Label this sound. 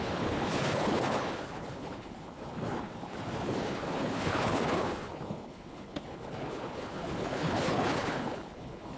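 ocean waves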